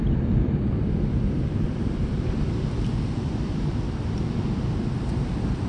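Steady low rush of water pouring over a concrete spillway and churning below it, mixed with wind buffeting the microphone.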